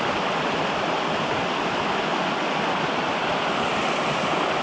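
A small mountain stream flowing steadily over rocks.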